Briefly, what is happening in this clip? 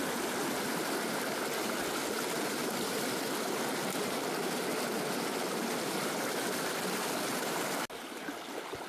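A small, shallow stream running low, with a steady rush and trickle of water over the riffles.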